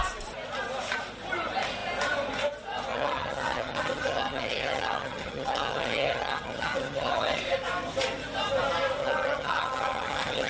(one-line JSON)
{"title": "Gestosa, Vinhais (PT). after the concert, drunk people singing (A.Mainenti)", "latitude": "41.88", "longitude": "-7.15", "altitude": "713", "timezone": "Europe/Berlin"}